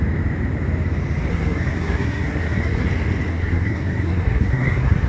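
Steady low rumble of a vehicle moving through city traffic: engine and road noise mixed with wind on the microphone, and a faint steady high whine.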